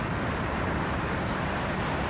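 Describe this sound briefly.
Steady low outdoor rumble of background noise.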